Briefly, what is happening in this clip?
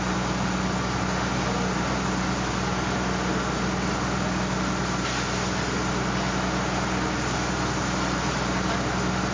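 A fire hose jet spraying water in a steady hiss, over a steady low engine drone, as water is played onto leaking chlorine cylinders to knock down the gas.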